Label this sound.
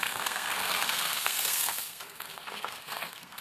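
hay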